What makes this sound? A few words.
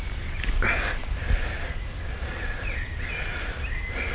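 forest ambience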